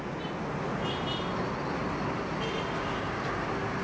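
Steady noise of busy city road traffic, many vehicles' engines and tyres blending into one even sound from the road below. A few brief, faint high squeaks sound over it.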